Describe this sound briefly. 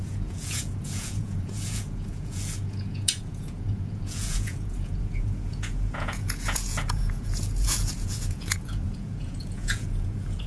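Eating by hand close to the microphone: irregular soft clicks, crinkles and chewing as food is picked up and eaten off a plastic sheet.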